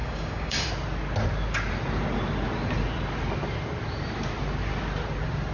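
A few sharp clicks and knocks, the loudest about a second in and two more soon after, over a steady low hum: the door and its wall-mounted alarm box being handled, with no siren tone sounding.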